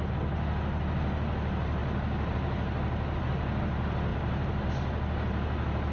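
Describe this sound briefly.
Tractor diesel engine running steadily while the tractor drives on the road, heard from inside the cab.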